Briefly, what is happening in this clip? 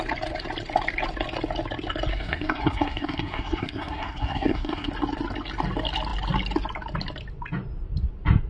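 A stream of water pouring and splashing into a steel pot of wheat grains, filling the pot until the grains are covered.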